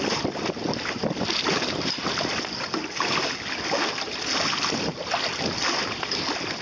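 Water splashing and rushing along the hull of a small boat under way through choppy sea, with wind buffeting the microphone.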